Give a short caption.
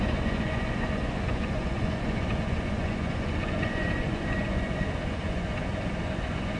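Diesel shunting locomotive running steadily while hauling a wagon away along the tracks: a continuous low engine noise with faint thin high tones on top.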